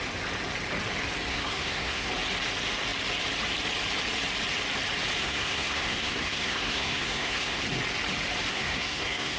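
Chicken pieces sizzling steadily in hot oil in a skillet as they are turned with metal tongs; the sizzle grows a little louder about one and a half seconds in.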